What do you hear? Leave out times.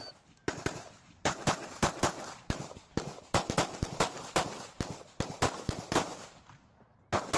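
Rapid strings of pistol shots from an Open-class competition pistol, fired in quick bursts of several shots each.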